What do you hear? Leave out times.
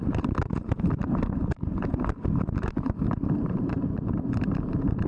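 Wind rushing over the microphone of an action camera mounted on a mountain bike moving at about 45 km/h. Dense, irregular rattling clicks and knocks from the bike jolting over rough ground run through it.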